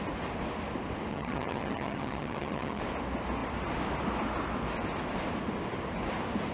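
Loaded freight flatcars rolling past close by: a steady rumble of wheels on rails, with a few sharp clicks scattered through it.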